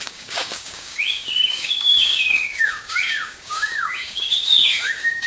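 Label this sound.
bird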